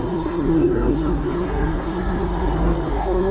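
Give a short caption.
DFW Skylink automated people-mover train heard from inside the car as it runs along its elevated guideway.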